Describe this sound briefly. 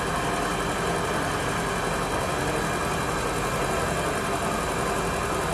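Volvo Penta sterndrive engine idling steadily, running on its freshly installed and primed fuel pump.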